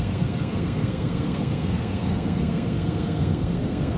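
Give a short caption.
Car wash tunnel dryer blowers running: a loud, steady roar with a constant whine, heard from inside the car cabin.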